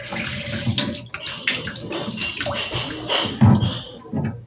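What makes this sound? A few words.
faucet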